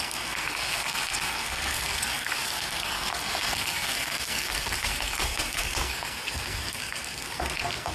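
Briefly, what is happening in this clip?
Batter-coated shrimp deep-frying in a pan of hot oil, sizzling and crackling steadily.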